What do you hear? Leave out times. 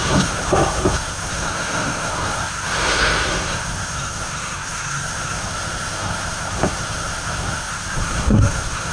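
Irregular knocks, bumps and scraping from an inflatable boat and its oars being handled and shoved through marsh vegetation into a water channel.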